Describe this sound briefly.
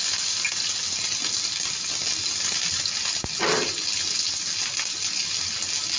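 Chopped onions and green chillies sizzling in hot oil with cumin seeds in a frying pan, the sizzle jumping up sharply as they go in. A steady hiss runs throughout, broken by occasional short clicks and scrapes of a spatula stirring them.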